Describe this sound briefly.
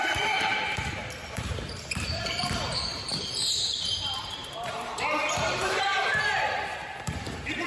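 A basketball bouncing on a wooden sports-hall floor during live play, with the thuds echoing around the hall. Players and people on the sideline call out over the play throughout.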